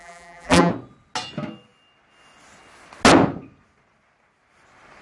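A small hammer striking a metal panel sprayed with Titan protective coating: three hard blows about two and a half seconds apart, the last right at the end, each with a brief metallic ring, and a lighter knock just after the first.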